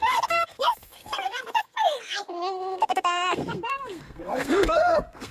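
Young men's voices calling out and exclaiming without clear words, with one long high-pitched yell held for about a second near the middle.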